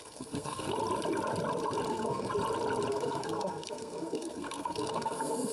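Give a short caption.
Scuba diver breathing through a regulator underwater.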